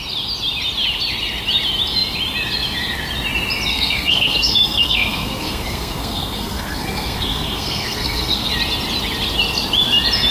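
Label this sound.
birds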